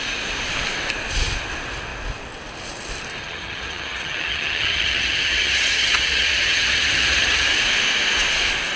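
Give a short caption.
Waves breaking and washing back over a steep shingle beach, a steady hiss that swells and ebbs.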